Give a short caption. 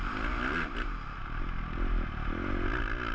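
Motocross bike engine revving hard, its pitch climbing and dropping over and over as the rider works the throttle and gears around the track, with knocks and clatter from the bike over the rough dirt.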